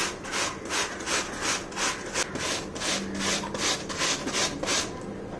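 Apple being grated on a stainless-steel box grater: rhythmic rasping strokes, about three a second, that stop a little after four and a half seconds in.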